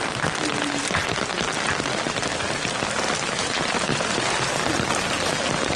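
Rain pattering steadily, a dense stream of irregular drop ticks.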